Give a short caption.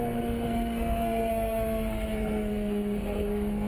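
2010 Lotus Exige Scura's supercharged 1.8-litre four-cylinder engine, heard from inside the cabin while cruising on the highway: a steady engine note that drifts slowly in pitch.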